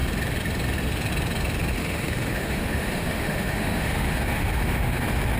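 Wind on the microphone of a harness-mounted camera under a parasail: a faint, steady low rumble that grows a little louder near the end.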